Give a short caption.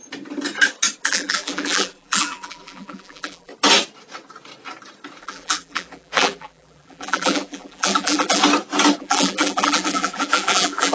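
A circular saw being taken apart by hand on a wooden table top: clicks, taps and light knocks of metal parts, screws and tools being handled and set down.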